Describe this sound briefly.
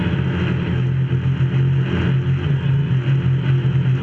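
DJI Phantom quadcopter's motors and propellers running steadily in flight, picked up by the GoPro on the drone itself: a loud, even hum with a buzzing hiss over it and only slight changes in pitch.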